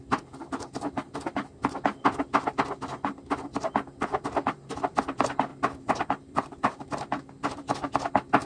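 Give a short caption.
Kitchen knife slicing green beans on a plastic cutting board.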